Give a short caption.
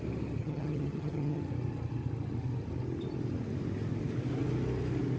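A small motorcycle engine running steadily while riding, its pitch wavering slightly, over a constant hiss of wind and wet road.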